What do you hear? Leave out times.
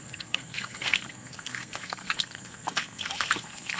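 Hands groping and sloshing in shallow muddy water, a string of small irregular splashes, drips and squelches.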